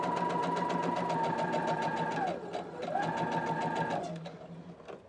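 Electric sewing machine stitching through layers of fabric and batting, its motor whining over a fast, even needle clatter. It runs in bursts while the fabric is steered around a curved seam: it winds down and stops about halfway through, runs again for about a second, then stops. A few faint clicks follow.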